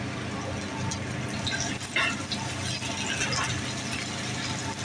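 Cut okra frying in oil in a non-stick pan with a steady sizzle as pieces are scraped in from a cutting board and stirred with a spatula, with one sharp knock about two seconds in.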